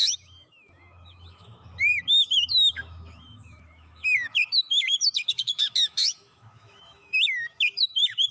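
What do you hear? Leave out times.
Oriental magpie-robin (kacer) singing.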